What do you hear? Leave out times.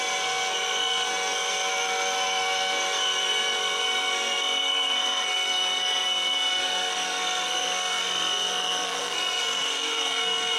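Steady high-pitched motor whine while the hydraulic ram under the mower frame retracts.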